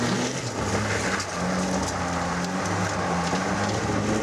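Jeep Cherokee engine running at a steady pitch under load as it crawls up a steep rocky climb, with a constant crackling hiss of tyres grinding over loose stones and dirt.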